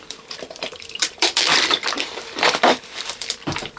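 Thin plastic water bottle crinkling and crackling in the hand as it is drunk from and handled, in a few short irregular crackles.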